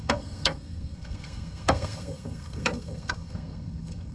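A handful of short, sharp clicks and knocks, about five over four seconds, from fishing gear and a landing net being handled in an aluminium jon boat, over a steady low rumble.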